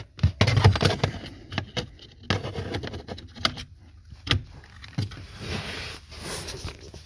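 Hard plastic clicks, knocks and rustling as an OBD-II plug on an adapter brick is handled and pushed into the car's OBD port under the dashboard. A quick cluster of knocks comes about half a second in, then single clicks and taps every second or so.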